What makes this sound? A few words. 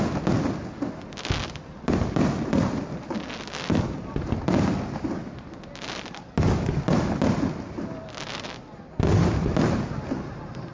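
fireworks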